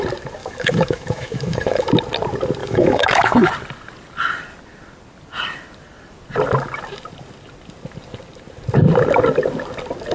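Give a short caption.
Water gurgling and sloshing around an underwater action camera, broken by irregular clicks and knocks.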